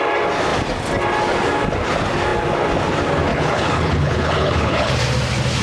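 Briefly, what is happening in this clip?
Amtrak passenger train's multi-chime air horn sounding the grade-crossing pattern: two long blasts, a short one and a long one, the last sliding down in pitch as it ends. The train's low running noise and wheel clatter on the rails follow.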